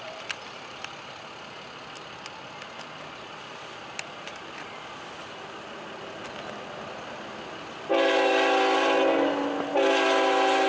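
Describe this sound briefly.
Train horn sounding two long blasts of several tones at once as a train approaches.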